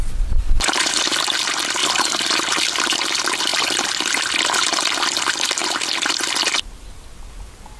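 Water pouring from a wooden spout and splashing into a shallow pool: a steady splashing that starts abruptly about half a second in and stops abruptly near the end. A low rumble comes before it.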